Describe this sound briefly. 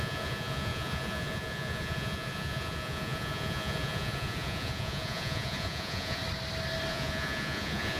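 Helicopter in flight heard from inside the cabin: a loud, steady drone of engine and rotor, with steady high whining tones that come and go over it.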